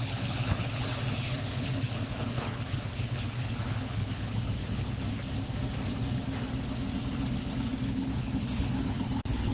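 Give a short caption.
Chevrolet Chevelle SS engine running at idle with a steady, deep rumble.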